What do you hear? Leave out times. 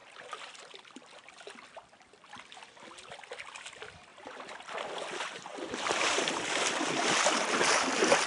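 Stream water splashing and swishing around legs wading through a trout stream, in irregular spells.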